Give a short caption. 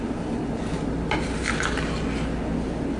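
A metal fork stirring stiff, crumbly cookie dough in a glass mixing bowl: a soft, steady scraping.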